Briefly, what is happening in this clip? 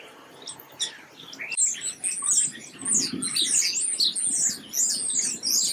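Small songbirds chirping.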